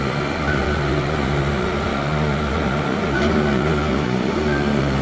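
Kato mobile crane's diesel engine running steadily, a constant low drone.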